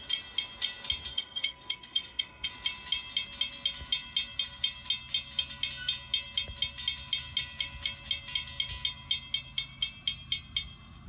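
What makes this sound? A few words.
train horn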